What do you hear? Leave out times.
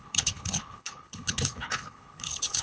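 Small knife scraping and peeling the skin off a fresh dandelion root.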